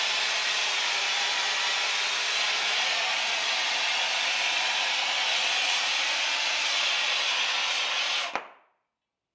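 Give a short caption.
Air-acetylene hand torch flame hissing steadily as it heats the edge of a 1080 steel draw-knife blade toward cherry red for hardening.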